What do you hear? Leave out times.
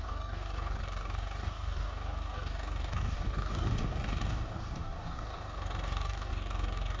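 Swaraj 744 FE tractor's three-cylinder diesel engine running steadily as it pulls a nine-tine cultivator through the soil.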